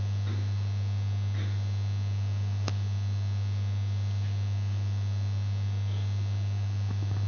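Steady low electrical mains hum, a constant tone with a weaker overtone above it, carried in the recording's audio chain. There is one faint click about two and a half seconds in.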